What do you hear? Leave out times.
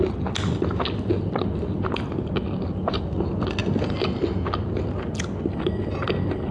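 Close-miked chewing and crunching of batter-fried chicken and noodles, with many small sharp mouth clicks and smacks scattered throughout.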